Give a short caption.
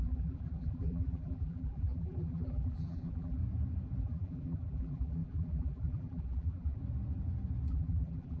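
Steady low rumble with a faint even hum, the constant background drone of machinery or ventilation, with a couple of faint clicks.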